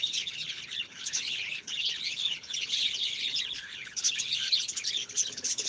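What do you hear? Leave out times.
Lovebirds chattering and screeching without a break, high-pitched.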